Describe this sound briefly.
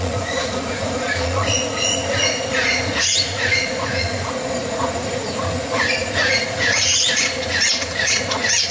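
Band-backed wren calling.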